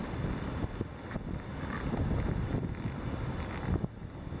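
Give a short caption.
Strong wind buffeting the microphone over heavy surf breaking on the rocky coast.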